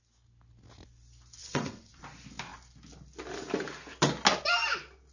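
Plastic packaging and a gift bag crinkling and rustling in short, irregular bursts as a small child rummages through them and pulls items out. A few brief child's vocal sounds mix in near the middle.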